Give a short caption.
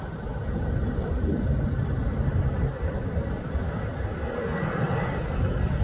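Fighter jet engine noise overhead: a steady, heavy rumble with a faint high whine.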